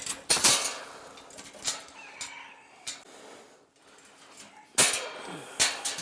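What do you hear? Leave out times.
Scuffs, rustles and clattering knocks of a person walking and nearly falling on muddy ground, with clothing rubbing against the handheld camera's microphone.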